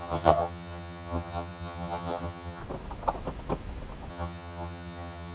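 Irregular light clicks and taps of hand tools on the bolts and plastic of a motorcycle's lower fairing as it is being unbolted, with two sharper knocks about half a second and half a second in.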